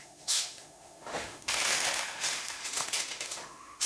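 Wax paper rustling and crinkling in a few short, faint bursts as hands smooth sheets of it flat over aluminium foil.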